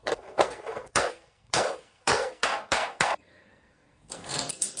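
Hammer striking a thin galvanized steel sheet, a string of sharp metallic clangs: about ten spaced blows, then a quick flurry of blows near the end.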